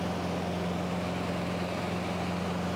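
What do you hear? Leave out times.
High-wing light aircraft's piston engine and propeller running at a steady cruise, heard inside the cabin as a loud, even drone with a constant pitch.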